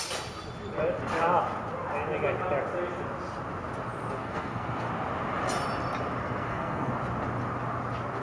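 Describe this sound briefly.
Longsword blades clashing now and then: scattered sharp metallic clinks with a brief ring, over indistinct background voices.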